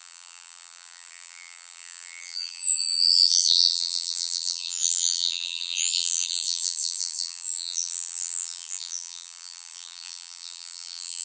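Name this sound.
songbird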